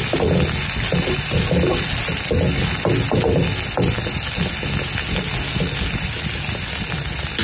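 Sliced onions sizzling steadily in hot oil in a nonstick kadai, with a spatula scraping and stirring them through roughly the first half. After that only the sizzle goes on, with a single sharp click near the end.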